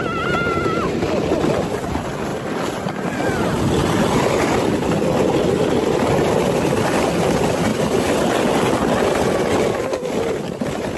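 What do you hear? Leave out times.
Sled sliding down a snowy hill: a loud, steady rush of the sled scraping over snow.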